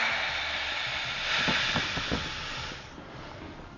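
A long, breathy exhale, with three faint pops about halfway through: neck joints cracking during a chiropractic neck adjustment.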